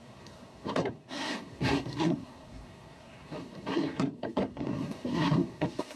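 A 15 kg metal anvil being tipped and turned over on a wooden bench top: scraping and shuffling as it slides on the wood, with two sharp knocks, one about half a second in and a louder one about four seconds in.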